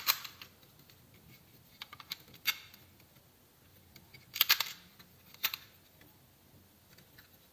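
Sharp plastic clicks and rattles from a universal travel adapter being handled, its sliding plug pins clicking as they are pushed out and locked. The clicks come in short bunches: right at the start, about two to three seconds in, and a loudest cluster near five seconds in.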